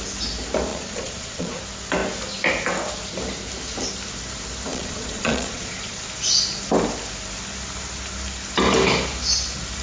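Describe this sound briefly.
Chopped onions, green chillies and whole spices sizzling steadily in oil in a nonstick pan, stirred with a spatula that scrapes and knocks against the pan now and then.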